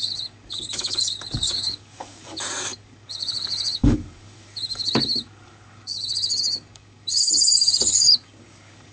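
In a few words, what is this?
barn owl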